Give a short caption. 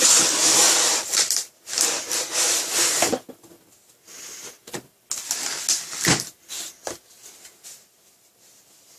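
A cardboard retail box being cut open with a utility knife and unpacked: small clicks and scrapes of the blade and cardboard.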